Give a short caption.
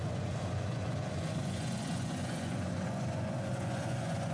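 Engines of a pack of dirt-track stock cars running hard as they race around the oval, a loud, steady drone whose pitch rises and falls as the drivers get on and off the throttle.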